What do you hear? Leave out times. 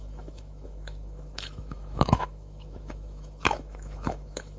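Biting and chewing a chunk of white chalk coated in cocoa sauce, close to the microphone: scattered sharp, crunchy clicks.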